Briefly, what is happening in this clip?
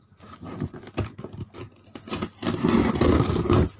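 A cardboard shipping box being opened by hand: packing tape tearing, cardboard flaps scraping, and plastic wrapping crinkling in irregular bursts.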